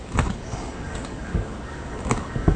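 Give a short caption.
Meat cleaver chopping diced pork fat on a wooden cutting board.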